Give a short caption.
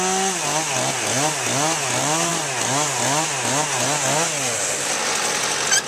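Wood-Mizer portable band sawmill running steadily under load as its band blade cuts through a pine log, with a high hiss of sawing.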